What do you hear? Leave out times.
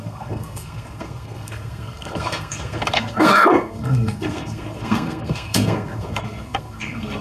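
Small plastic sample tubes, caps and a dropper pipette handled on a countertop.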